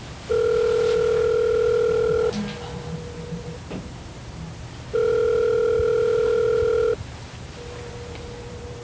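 Telephone ringback tone heard while a call rings out: a steady two-second tone, three times, about four and a half seconds apart, each followed by a fainter short tone.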